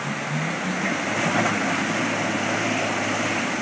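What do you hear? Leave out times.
Toyota HZJ75 LandCruiser Troop Carrier's 4.2-litre naturally aspirated 1HZ diesel working under load as it drives out of the creek and climbs the bank.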